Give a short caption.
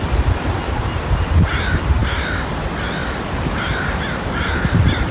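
A bird calling.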